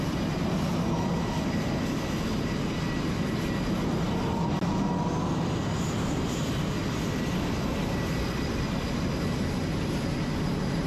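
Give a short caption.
F/A-18 jet engines running steadily: a loud, even rush of noise with several steady, high whine tones over it.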